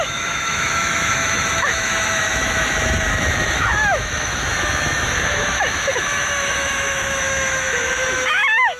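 Zip line trolley running down a steel cable: a steady whine that sinks slowly in pitch under a rush of wind, with short vocal cries every couple of seconds. The run ends about eight and a half seconds in, when the noise drops sharply at the landing platform.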